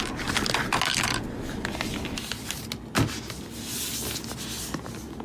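Plastic packaging crinkling as small diamond-painting tools tumble out of their bag and click onto a tabletop, most of it in the first second and a half, with one sharp click about three seconds in.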